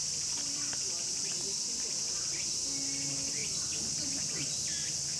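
Steady high-pitched insect chorus, with a few faint short calls over it about four to five seconds in.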